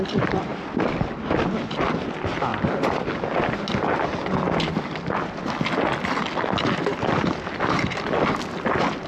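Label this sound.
footsteps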